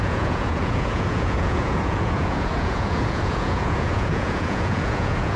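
Steady rushing of water spilling over a low-head concrete dam.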